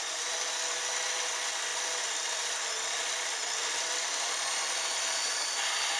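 Sears Kenmore 158-series sewing machine running fast and steady with its needle declutched, winding a bobbin: an even motor whir with high whining tones.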